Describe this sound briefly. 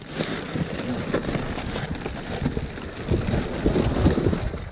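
Plastic wrap and packaging crinkling and rustling continuously as rubber-gloved hands rummage through discarded produce.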